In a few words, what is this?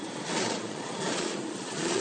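wire granulator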